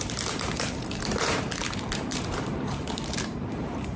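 Plastic bag of Werther's Original caramel popcorn crinkling and crackling as it is opened and handled, with one sharper crackle about one and a half seconds in; the crackling thins out near the end.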